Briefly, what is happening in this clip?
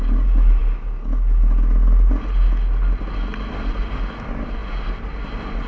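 Dirt bike engine running as the bike is ridden along a sandy trail, heard from the rider's helmet camera with a steady low rumble underneath.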